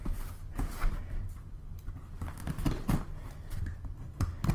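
Packing tape on a cardboard shipping box being slit open with a sharp tool: faint, irregular scraping and tearing with a few light clicks.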